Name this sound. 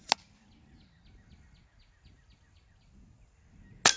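air rifle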